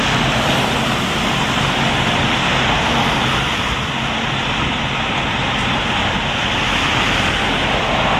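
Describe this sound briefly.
Diesel semi-truck engine running as the tractor pulls a tanker trailer slowly through a fuel island.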